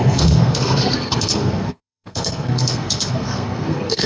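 Light clicking at a computer keyboard and mouse, in two short runs of scattered clicks with a brief dropout to silence between them.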